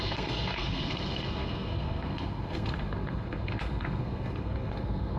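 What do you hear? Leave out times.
Foil retort pouch crinkling and clicking as it is squeezed and emptied of vegetable curry into a frying pan, over a steady low hum.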